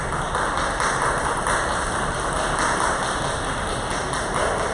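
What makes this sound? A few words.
crowd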